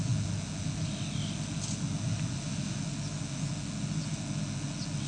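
Safari game-drive vehicle's engine idling with a steady low hum under a constant hiss.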